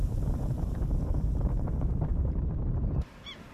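A dense, low rumble of outdoor noise cuts off abruptly a little over two and a half seconds in. Just after it comes a single short, high bird call.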